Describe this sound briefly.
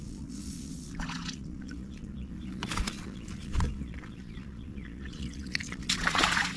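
Water splashing and sloshing in short bursts against a small fishing boat.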